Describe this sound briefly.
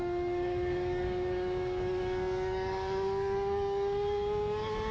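Motorcycle engine heard from on board at speed, its note holding high and fairly steady with a few brief dips at gear changes.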